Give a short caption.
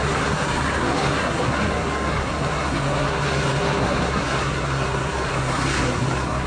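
Motorcycle engine running steadily under way, with wind rushing over the microphone.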